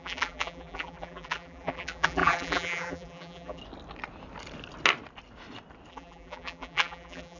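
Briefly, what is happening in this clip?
Close-up eating sounds: wet chewing and mouth clicks as rice and chicken are eaten by hand, mixed with the clinking and jangling of heavy metal bracelets and rings moving with the hand.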